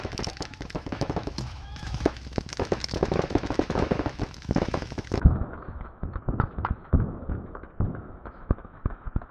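Paintball markers firing in rapid strings of sharp pops. The sound turns duller and muffled a little past halfway.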